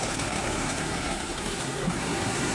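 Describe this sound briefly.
An engine running and revving.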